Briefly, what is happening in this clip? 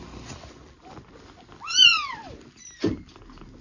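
A very young kitten mewing over and over during bottle feeding.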